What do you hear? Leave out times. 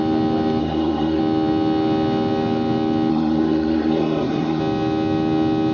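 Boeing 737-800's CFM56 turbofan engines heard from inside the cabin during the climb: a steady drone of several fixed tones over a rushing noise.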